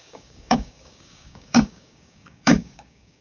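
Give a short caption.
Axe chopping into a dead, weathered tree trunk.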